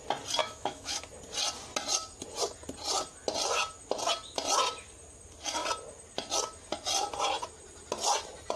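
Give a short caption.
Metal spatula scraping thick, sticky carrot burfi mixture out of a metal pan into a tray, with metal rubbing on metal.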